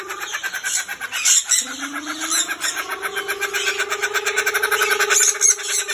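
Laughing kookaburra calling: a fast rattling, chuckling laugh that builds in loudness over several seconds and breaks off near the end.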